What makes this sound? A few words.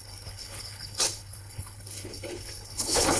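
spoon stirring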